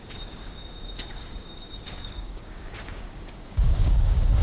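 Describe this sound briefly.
Outdoor wilderness ambience with small bird chirps.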